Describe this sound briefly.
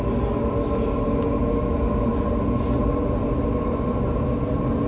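Electric suburban train heard from inside the carriage as it moves slowly out of the station: the traction motors give a steady whine of several tones over a low rumble of wheels on rail.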